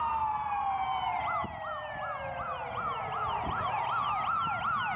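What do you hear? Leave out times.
Sirens of several fire engines sounding together as a convoy goes by.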